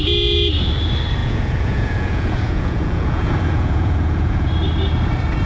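Motorcycle engine running while riding, a steady low drone with wind noise on the camera microphone. A vehicle horn beeps briefly right at the start.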